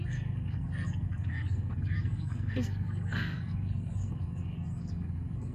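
Small birds chirping and calling in short high notes, over a steady low hum.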